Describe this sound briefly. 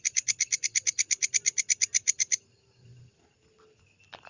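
Walang kecek katydid stridulating: fast, even, high-pitched rasping pulses in bursts.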